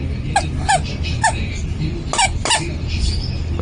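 A plush dog toy's squeaker squeaking five times in short, sharp squeaks as a dog bites down on it; the last two squeaks, close together, are the loudest.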